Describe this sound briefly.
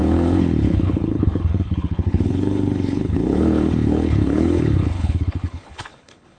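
Motorcycle engine running.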